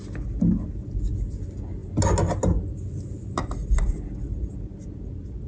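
Hand-handling noises: a wooden block being unwrapped from a cloth and a small metal square set against it, making a few soft rustles and knocks with a couple of sharp clicks around the middle.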